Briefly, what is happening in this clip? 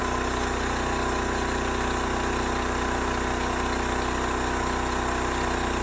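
Homemade band sawmill's gas engine running steadily at a constant speed while the band blade saws through a log.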